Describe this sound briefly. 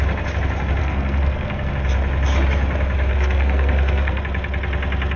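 Construction machinery running steadily.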